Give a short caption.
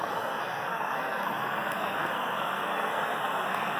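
Handheld pencil gas torch burning with a steady hiss of its flame.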